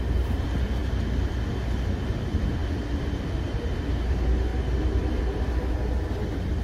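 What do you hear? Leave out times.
Steady low rumble of an Amtrak Coast Starlight passenger car rolling into a station, heard from inside the car, with a faint steady high whine over it.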